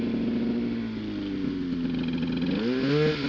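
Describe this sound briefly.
Snowmobile engine revving while the sled ploughs through deep powder.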